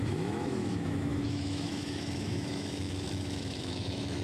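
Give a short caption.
Mega truck's engine revving hard.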